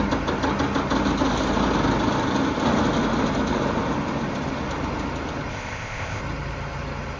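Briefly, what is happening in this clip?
Heavy truck engine running steadily at low revs.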